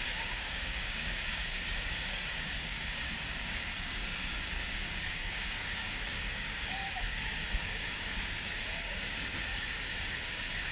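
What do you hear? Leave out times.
Pulhapanzak waterfall's falling water: a steady hiss with a low rumble beneath it.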